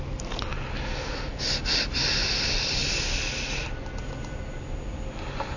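A person breathing close to the microphone: two short puffs of breath, then a longer exhale lasting nearly two seconds, over a faint steady low hum.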